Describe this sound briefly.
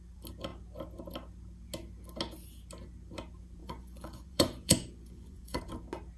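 The M1 Garand T105 rear sight's elevation knob being turned by hand, clicking through its detents in irregular runs of short, sharp clicks, a few of them much louder than the rest.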